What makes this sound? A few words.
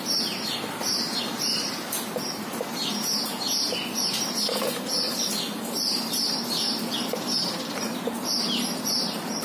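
birds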